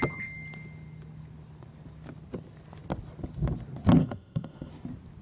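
Hands handling and pressing down a plastic sheet laid on a box hockey frame: scattered taps and rustles, with one louder thump a little over three and a half seconds in.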